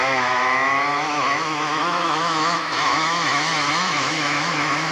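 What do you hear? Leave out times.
A 250cc ATV engine revving hard under load up a steep dirt hillclimb, its pitch constantly rising and falling as the throttle is worked.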